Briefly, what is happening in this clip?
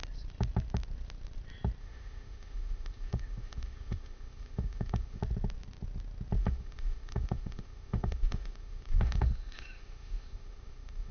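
Irregular knocks and thuds with a low rumble from a caver climbing a ladder in a narrow cave-entrance shaft, as boots, hands and gear bump the rungs and the shaft walls.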